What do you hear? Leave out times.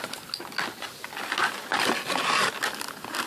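Clear plastic and cardboard toy packaging crinkling and rustling as a doll is worked out of its box, with many sharp irregular clicks and snaps.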